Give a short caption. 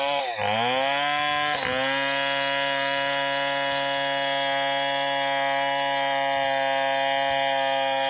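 Stihl 070 two-stroke chainsaw running at high revs under load as it cuts lengthwise along a felled yakal hardwood log, a steady engine note.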